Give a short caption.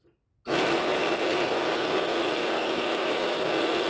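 Electric hand-blender mini chopper running under load, chopping chillies, tomato and onion into sambal paste.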